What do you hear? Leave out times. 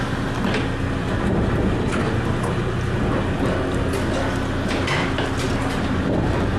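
Fortune cookie baking machine running with a low steady hum, with scattered sharp metal clicks and clinks as hot cookies are peeled off its griddle plates and folded.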